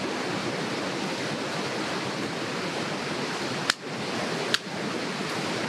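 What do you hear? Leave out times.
Hatchet chopping and splitting firewood on a wooden chopping stump.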